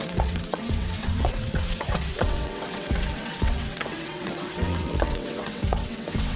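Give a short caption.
Minced garlic sizzling in hot oil in a nonstick wok, stirred and scraped around the pan with a metal spatula in quick strokes.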